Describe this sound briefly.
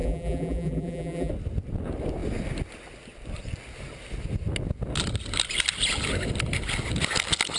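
Wind buffeting a paraglider pilot's helmet-camera microphone as he spins down, with the reserve parachute thrown.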